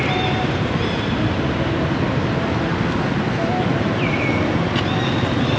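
Steady outdoor rumble and wind noise, with a high whistled call that steps down in pitch, heard three times.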